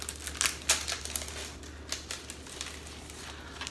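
Plastic packaging crinkling as a paper doll is pulled out of it: a dense run of quick crackles over the first couple of seconds, then fewer, with a few more near the end.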